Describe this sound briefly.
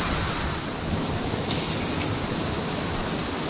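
Steady high-pitched drone of a cicada chorus over the even rush of flowing river water.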